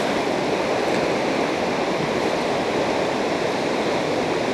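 Fast river current, running high after a typhoon, rushing steadily in an even, unbroken noise.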